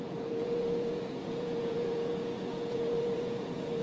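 Cabin noise inside an Embraer E175 regional jet while it taxis: the steady hum of its GE CF34 turbofans and cabin air, with one constant mid-pitched whine running through it.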